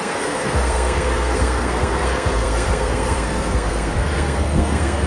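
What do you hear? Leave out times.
Steady mechanical noise on an airport apron as a Boeing 767-300ER is towed by an aircraft towing tractor, with a thin high whine.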